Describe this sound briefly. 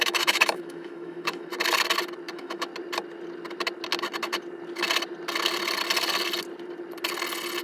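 Jeweller's saw (piercing saw) cutting sterling silver on a bench pin.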